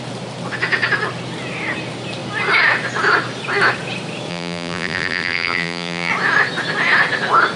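Wetland birds and frogs calling: a run of short downward calls and rapid pulsed trills, coming in bouts about a second apart.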